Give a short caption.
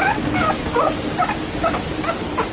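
Month-old Shih Tzu puppies giving short, high squeaks and whimpers as they wrestle.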